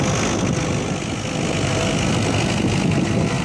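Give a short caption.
İşbora tractor's diesel engine running under load as it pulls a mounted plough through dry, long-unbroken ground.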